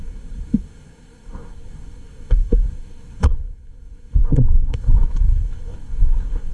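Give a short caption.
A restored pressed-steel Tonka toy forklift being handled on a carpeted bench as its wheels are fitted: irregular knocks, clicks and thumps of metal body and wheels.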